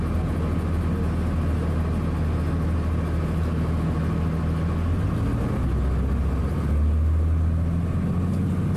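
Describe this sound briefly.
2002 Blue Bird CS transit bus under way, heard from inside the cabin: its Cummins ISC inline-six diesel runs with a steady low drone through the Allison B400R automatic transmission.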